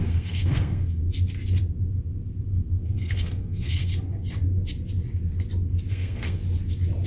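A spoon handle scraping and tucking ripstop nylon fabric into the foam sleeve at the base of a lightsaber blade. Short, scattered rustles and scratches sound over a steady low hum, with a quieter stretch about one and a half seconds in.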